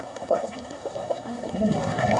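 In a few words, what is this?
scuba regulator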